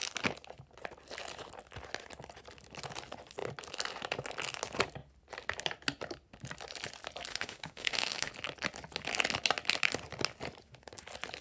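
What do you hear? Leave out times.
Slime being handled and squeezed by hand.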